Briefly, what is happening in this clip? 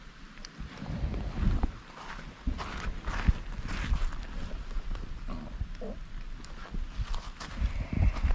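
Irregular scuffing, rustling and soft knocks of footsteps on sandy ground and of handling as a person moves around a small folding e-bike.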